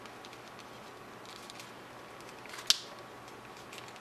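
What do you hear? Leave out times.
Sheet of paper being folded and creased by hand: irregular crisp crinkles and sharp clicks of the paper, a few of them louder, over a faint steady hiss and hum.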